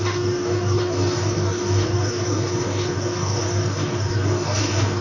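A steady low hum with a faint hiss, with a few faint taps and scrapes of a spatula stirring cracked-wheat pulao in a non-stick pan.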